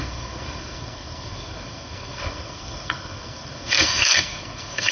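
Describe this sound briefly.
Accucraft Ruby live steam model's piston-valve cylinders running on compressed air while the valve timing is tested.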